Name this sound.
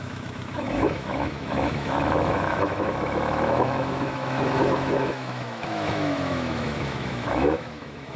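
outboard motor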